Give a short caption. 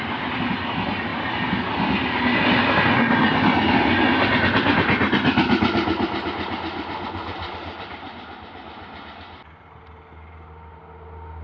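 Express train behind a WAP-7 electric locomotive passing close at speed: a loud, steady rush of wheels clattering over the rail joints as the coaches go by, swelling and easing as they pass.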